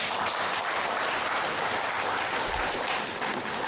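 Audience applauding, breaking out all at once and easing off slightly near the end.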